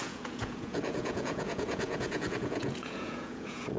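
Scratch-off lottery ticket's coating being scratched away in quick strokes, about ten a second, mostly from about a second in until near the end.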